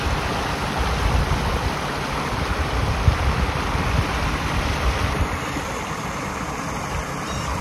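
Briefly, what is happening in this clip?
Small waterfall splashing down a rocky cascade into a pond: a steady rush of water, with occasional low thumps beneath it.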